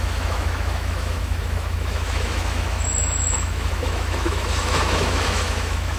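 Seaside ambience: a steady low rumble under the rush of wind and waves, swelling briefly about four and a half seconds in.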